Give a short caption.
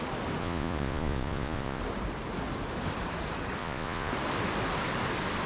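Sea surf washing over a flat rock shelf: a steady rush of foaming, breaking water.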